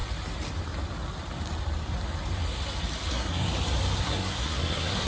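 A car driving along a road, heard from just outside its body: a steady low rumble with tyre and road hiss that grows a little louder about halfway through.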